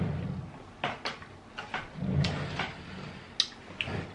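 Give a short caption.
Close-miked eating sounds: muffled low chewing swells, mixed with sharp clicks from handling shellfish pieces and shells.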